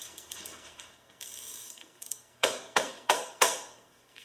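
Ratchet wrench clicking in two short runs as the exhaust clamp is tightened, then four loud sharp knocks about a third of a second apart, a little past halfway.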